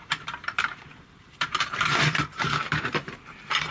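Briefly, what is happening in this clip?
Hard plastic model parts clicking and clattering as they are handled: a grey kit sprue piece knocking against a plastic toy boat hull while it is test-fitted.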